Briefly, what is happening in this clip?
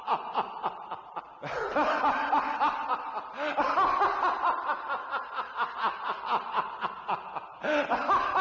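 Laughter in about six bouts of quick, pulsing 'ha-ha' sounds, each bout starting loud and dying away.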